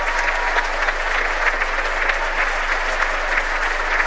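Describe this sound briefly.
Theatre audience applauding steadily, a dense, even clatter of many hands clapping.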